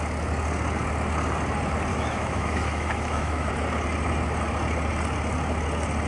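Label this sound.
ship engine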